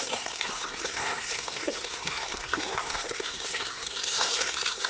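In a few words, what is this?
water and fish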